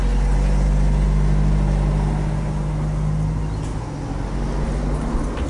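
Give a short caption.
A motor vehicle passing on a nearby road.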